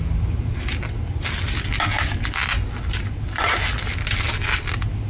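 Handling noise as coated-glove hands turn over a plastic battery charger and its coiled cord: scattered short rustles, crinkles and light clicks over a steady low hum.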